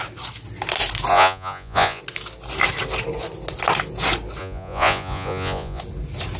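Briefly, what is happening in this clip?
Slime being squeezed, folded and stretched by hand.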